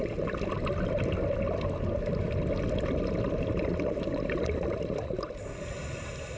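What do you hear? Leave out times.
Underwater breathing through a scuba regulator.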